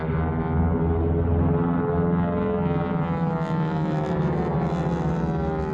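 North American T-6 Texan's nine-cylinder radial engine and propeller droning loudly through an aerobatic dive, the pitch falling over the last few seconds as the aircraft passes.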